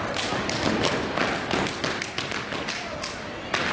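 Step team stepping on a wooden gym floor: a fast run of sharp stomps and body slaps, several a second, that thins out near the end before one hard hit.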